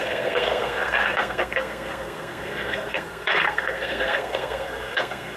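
Skateboard rolling on a concrete bowl with several sharp clacks of the board and trucks, the loudest a little before three and a half seconds in, heard thinly as videotape played back through a television speaker.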